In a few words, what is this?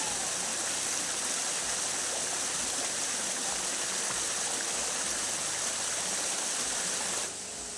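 stream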